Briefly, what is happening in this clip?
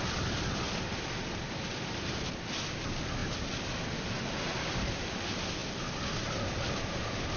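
Full-force winds of a hurricane's back eyewall blowing hard and steadily, a loud, dense rushing noise that swells and eases slightly.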